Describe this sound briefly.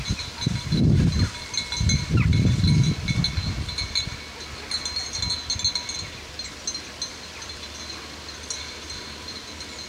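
Gusts of wind buffeting the microphone in low rumbling bursts.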